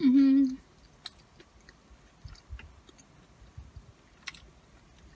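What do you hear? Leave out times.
Close-up chewing of cheesy curly fries, with scattered soft clicks and crunches as bites are taken. A brief hummed voice sound.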